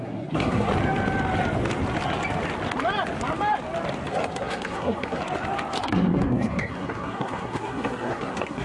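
Outdoor crowd at a street demonstration, many voices calling and shouting at once; about six seconds in, a single sudden loud blast, the suicide bomb going off, with the crowd noise carrying on after it.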